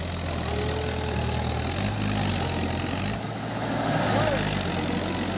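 Mahindra 575 DI tractor's four-cylinder diesel engine running under heavy load as it pulls a loaded trailer through deep mud ruts. Its note steps up and down in pitch a few times as the load changes.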